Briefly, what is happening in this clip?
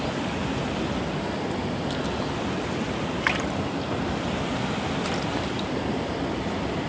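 Steady rushing outdoor noise with scattered light clicks and clinks as a cast net is handled and its sinkers knock together.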